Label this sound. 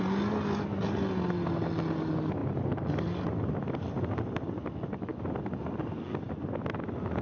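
vehicle engine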